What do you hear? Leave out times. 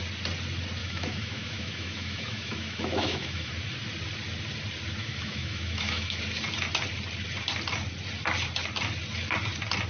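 Beef slices and black mushrooms sizzling in a thin sauce in a metal wok, with a steady hiss. A wooden spatula scrapes and knocks against the pan in two spells of stirring.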